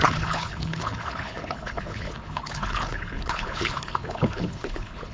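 Kayak on the water: irregular splashing and dripping with small clicks, as a paddle works the water beside the hull.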